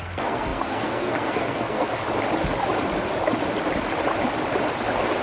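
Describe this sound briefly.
Steady rush of water along the hull of a boat moving on a canal.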